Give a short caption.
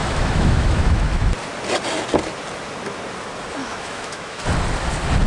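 Strong wind buffeting the microphone with rain falling: a loud, rushing noise with a heavy low rumble that shifts abruptly in level several times.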